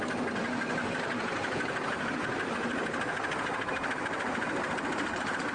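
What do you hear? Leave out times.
Miniature steam locomotive running along its track, heard close up from aboard the train, with a steady dense noise of the engine and the wheels on the rails.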